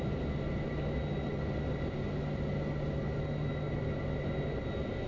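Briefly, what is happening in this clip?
Aircraft engines heard from inside the cockpit during a carrier landing: a loud, steady drone with a high whine.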